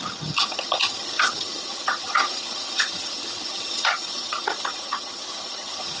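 Irregular small clicks and crackles of gloved hands handling a small plastic plant pot and compost while knocking out and setting in a strawberry plant, dying away about four and a half seconds in.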